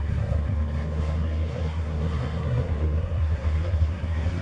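Racing trucks' big diesel engines running hard as the trucks pass on the circuit: a steady, loud, low engine sound.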